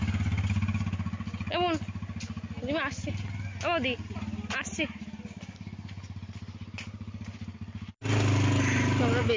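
Single-cylinder motorcycle engine running at idle, then pulling away and growing fainter as the bike rides off. A few short voice calls sound over it. After an abrupt cut near the end, a motorcycle engine runs loud and close while under way.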